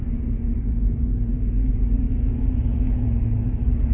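Steady low rumble with a constant hum from a running vehicle.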